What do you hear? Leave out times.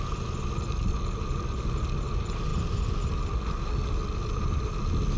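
Steady low rumble of riding a bicycle, wind buffeting the camera microphone with the tyres rolling on the path, and a faint steady hum higher up.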